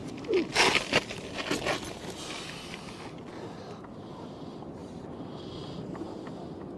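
Sewer-camera push cable being fed down a vent pipe: a cluster of sharp clattering knocks and scrapes in the first two seconds, then a steady hiss.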